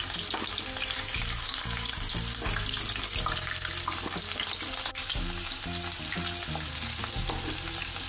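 Batter-coated chicken pieces frying in hot oil in a pan: a steady sizzle with dense fine crackling as more pieces go into the oil.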